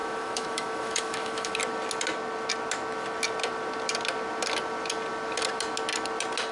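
Irregular light clicks, a couple a second and thicker near the end, as the advance knob of a Canon 300II microfilm scanner is turned by hand to wind the film onto the take-up spindle. Under them the switched-on scanner gives a steady hum.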